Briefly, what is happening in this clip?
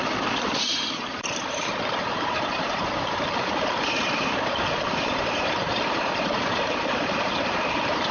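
Electric wood lathe running while the spinning wood is worked.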